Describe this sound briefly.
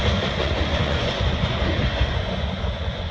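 Freight train's boxcars and covered hopper cars rolling past at close range, steel wheels running on the rails.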